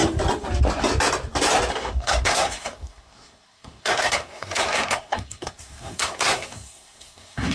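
Irregular knocks, clicks and clatter of things being handled and set down, over a low rumble, with a short pause about three seconds in.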